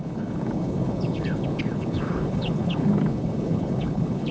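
A small feeding flock of common redpolls calling: a scatter of short, sharp high calls, some in quick runs of two or three, over a steady low background noise.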